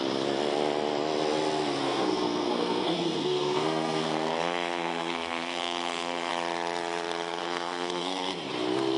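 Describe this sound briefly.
Go-kart engine revving up and down as the kart laps.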